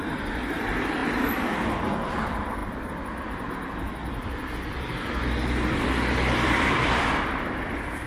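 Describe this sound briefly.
Road traffic: cars passing one after another on the street alongside.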